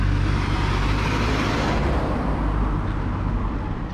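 A Mazda car passing close by and driving away. Its tyre and engine noise swells to a peak about one to two seconds in, then fades.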